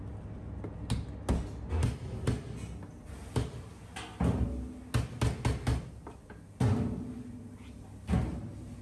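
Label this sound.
knife, water tap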